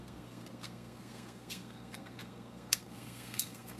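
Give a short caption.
Small metal clicks and clinks as faucet parts are handled.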